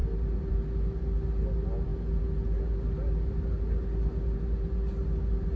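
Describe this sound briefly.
Cabin sound of an Airbus A319-132 taxiing: steady rumble from its IAE V2500 engines and the wheels rolling on the taxiway.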